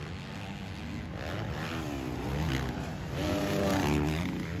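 Motocross dirt bike engines revving up and down on the track, the pitch rising and falling repeatedly with throttle and shifts. The loudest pass comes about three and a half to four and a half seconds in.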